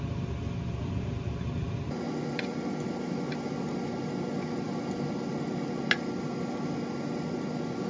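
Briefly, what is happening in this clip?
Dumplings sizzling in sauce in a frying pan while a spatula stirs them. Later the sizzle drops away, and a few sharp clicks come from the spatula knocking against the pan as the dumplings are scraped out onto a plate, over a faint steady hum.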